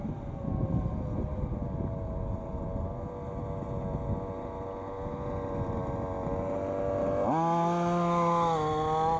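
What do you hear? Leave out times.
Small two-stroke petrol engine of a large-scale FG Modellsport 2WD RC car running at varying throttle.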